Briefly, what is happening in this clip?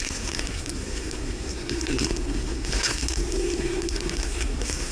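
Tall dry grass and brush rustling and crackling as a walker and a leashed wolf push through it, with irregular crunching footsteps and a few sharper snaps of stems.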